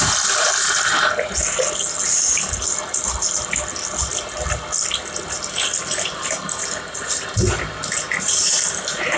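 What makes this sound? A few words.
tap water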